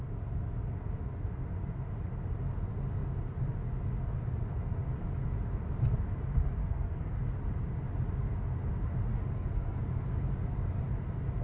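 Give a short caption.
Car cruising at highway speed, heard from inside the cabin: a steady low rumble of tyres and engine. A few brief knocks cut through it.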